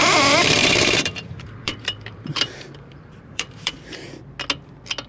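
Pneumatic impact wrench hammering a wheel's lug nut on for about a second, then a series of sharp metallic clicks as the lug nuts are tightened by hand with a torque wrench.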